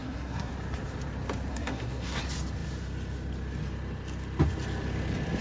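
Sherp amphibious ATV's diesel engine idling steadily, with a single sharp knock about four and a half seconds in.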